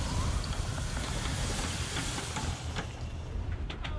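Wind buffeting the microphone over the rush of water along the hulls of a sailing catamaran under way: a steady hiss with a low rumble beneath, and a few sharp clicks near the end.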